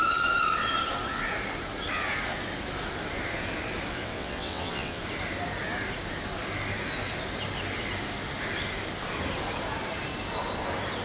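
Crows cawing and other birds calling in short scattered calls over steady outdoor background noise. It opens with a loud, steady high-pitched tone lasting about a second and a half.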